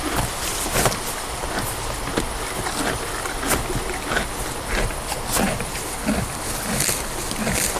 Unnamed Road, Saint-Bonnet-le-Chastel, France - Horse eating and farting
France métropolitaine, France, 28 August, 18:30